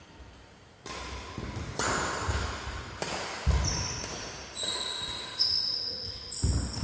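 Badminton rally: sharp racket strikes on the shuttlecock about once a second, with players' footsteps thudding on the wooden court floor and a few short, high shoe squeaks.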